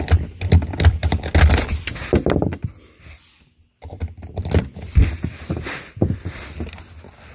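Hard plastic SpongeBob Swap N Bop toy being handled: irregular clicks, taps and knocks, with a sharp knock about five seconds in and a second of silence a little before it.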